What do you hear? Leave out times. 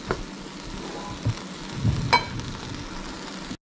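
Coconut milk sauce sizzling steadily in a large metal wok while octopus pieces are stirred in with a wooden spatula.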